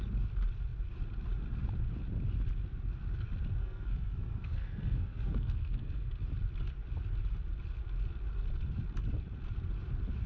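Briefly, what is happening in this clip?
Wind buffeting the microphone of a moving bicycle rider, a steady low rumble with no pause.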